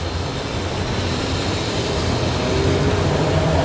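A distant engine droning steadily with a low hum, growing slightly louder.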